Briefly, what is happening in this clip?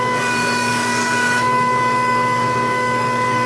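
Ridgid 6-inch benchtop jointer running, a steady hum with a high whine above it, while a clamped ash board is fed along the bed to joint its edge square to the face.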